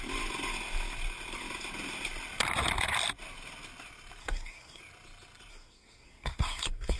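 Dirt bike engine running at low speed, heard from the rider's helmet, with a loud noisy burst about two and a half seconds in and short sharp knocks near the middle and the end.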